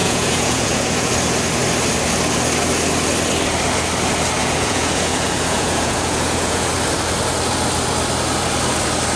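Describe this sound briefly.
Tractor engine running steadily, driving a belt-powered paddy thresher, with the thresher's steady machine noise.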